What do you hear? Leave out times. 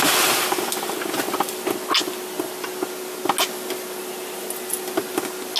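Kisses on the cheek: a few soft, short lip smacks with some rustling of clothing, over a faint steady hum.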